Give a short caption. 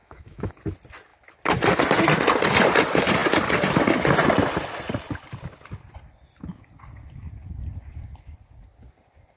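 Horse's hoofbeats on turf.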